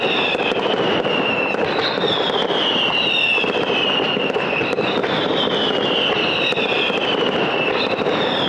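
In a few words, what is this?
fireworks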